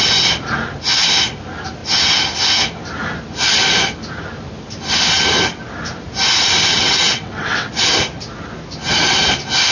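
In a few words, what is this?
blowing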